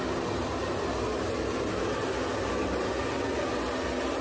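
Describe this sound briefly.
Handheld electric hair dryer running, a steady blowing of air and motor noise.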